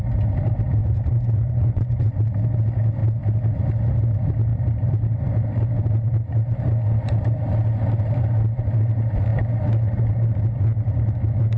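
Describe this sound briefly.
Steady low rumble of road and engine noise from heavy city traffic, picked up by a GoPro Hero 2 on a bicycle's handlebars while riding among cars and buses on wet streets. It is loud and muffled, with little treble and no single event standing out.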